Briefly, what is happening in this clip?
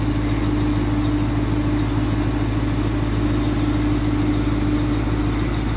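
Regional train standing at the platform with its engine idling, a steady hum with a held mid tone.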